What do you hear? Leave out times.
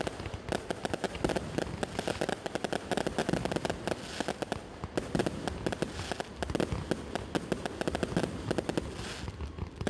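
Fireworks display going off in a continuous barrage of bangs and crackles.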